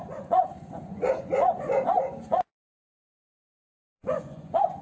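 A dog barking in quick, high yips, about three a second. The yipping cuts out for about a second and a half near the middle, then carries on.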